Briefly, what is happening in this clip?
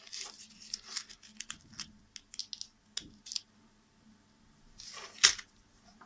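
Small steel screwdriver bits clicking and scraping against each other and the metal handle as they are handled and slid in and out of a tool wallet's loops, with rustling of the wallet.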